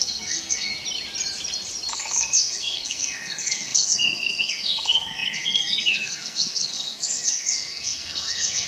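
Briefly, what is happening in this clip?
A dense chorus of many songbirds singing at once, with overlapping chirps and trills throughout.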